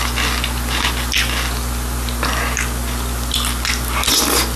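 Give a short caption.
A man chewing and crunching mouthfuls of cereal, with scattered sharp clicks and scrapes of a plastic spoon in a plastic bowl, over a steady low hum.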